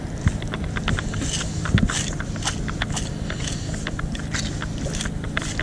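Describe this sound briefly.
A fillet knife cutting and scraping through a blackfish (tautog) on a fillet board: a steady run of small clicks, crunches and scrapes, over a steady low hum.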